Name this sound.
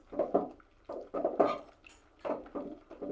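stirring pot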